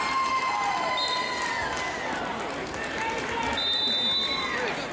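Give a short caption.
Spectators' chatter and shouting in a large gymnasium during a wrestling match, many voices at once, with a few sharp thuds.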